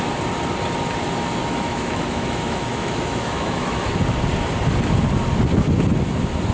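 Steady outdoor rumble of an elevated subway line and street traffic, with a faint steady whine. From about four seconds in, wind buffets the microphone.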